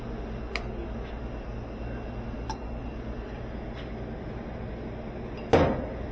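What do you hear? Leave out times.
Tools and a drill press being handled.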